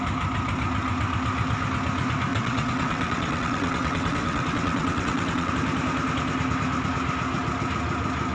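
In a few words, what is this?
boat engine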